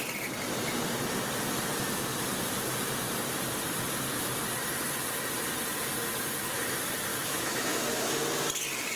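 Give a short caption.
Ford 5.4 V8 engine held at about 3,000 rpm, with a high-pitched squeal that wavers up and down in pitch over the engine noise and is called a really annoying sound. The engine is revving against a plugged exhaust, with back pressure of about 6 to 9 psi at the DPFE port, and it has a misfire on cylinder 8.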